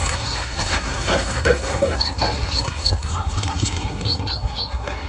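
Several dogs trotting along a grassy path: faint panting and soft rustling of paws through grass, with two short runs of small high chirps about one and a half and three and a half seconds in.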